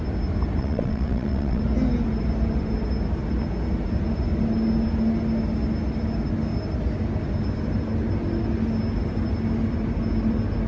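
Alstom C-series electric railcar's traction equipment running: a steady low hum over a rumbling drone, swelling a little a few times.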